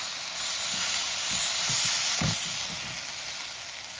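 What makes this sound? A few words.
frying pan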